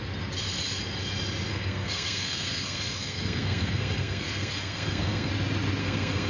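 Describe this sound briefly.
VIA Rail passenger train led by a GE P42DC diesel locomotive passing at speed.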